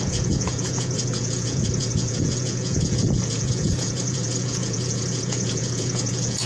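Steady low mechanical hum, with soft knocks as takeout food boxes and a plastic utensil are handled, and a sharp double click near the end.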